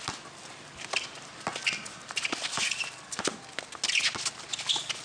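A basketball bouncing on a concrete court as players dribble and move, with irregular knocks of the ball and feet and a few short sneaker squeaks in the second half.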